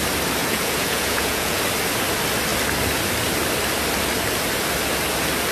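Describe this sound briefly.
Heavy rain falling steadily on leaves and wet paving, with water pouring off a roof edge: a dense, even hiss that does not change.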